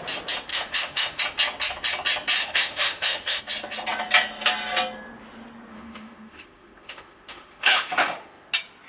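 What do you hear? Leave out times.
Ratchet wrench clicking in long runs of rapid, even clicks with short pauses between, as the front mudguard's bolts are undone and done up on the motorcycle's fork legs.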